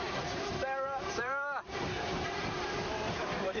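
Goliath steel hyper coaster train running along the track at speed, a steady rush of wheel rumble and wind on the microphone. A rider's voice calls out twice about a second in.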